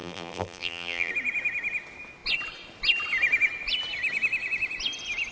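A bird singing: repeated phrases, each a quick rising note followed by a rapid, even trill, several times over.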